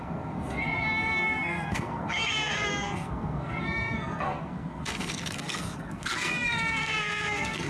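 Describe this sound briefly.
Two domestic cats meowing in turn, about five drawn-out meows, calling for food.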